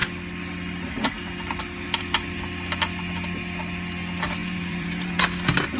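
Scattered light clicks and knocks of 3D-printed plastic parts of a robot head being handled and fitted together by hand, with a couple of taps close together near the end.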